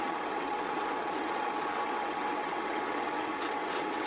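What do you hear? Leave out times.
8mm film projector running, a steady mechanical whir with a constant hum tone, and faint ticks scattered through it.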